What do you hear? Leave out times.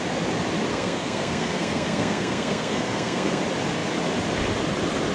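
Small rocky river rushing over a riffle: a steady rush of water.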